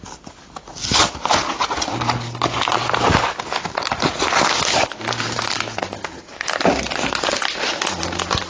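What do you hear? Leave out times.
Packaging being crinkled and torn: a cardboard jambalaya-mix box and its inner bag handled and opened, in irregular crackling bursts with a few louder rips.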